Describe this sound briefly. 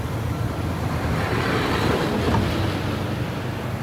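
City street traffic of motorbikes and cars passing close by.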